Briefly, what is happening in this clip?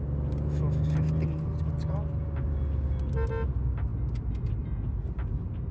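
Stroked 3.0-litre BMW M52 inline-six in an E36, heard from inside the cabin, accelerating at part throttle.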